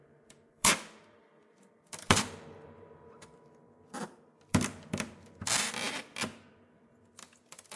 Piano Destruction - Squeak 3
Wooden shards of a partially destroyed piano being jiggled to produce a squeaking sound. Recorded close so less of the room is heard. Recorded in 2001.